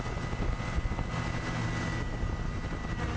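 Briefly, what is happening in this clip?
A vehicle engine running steadily under way.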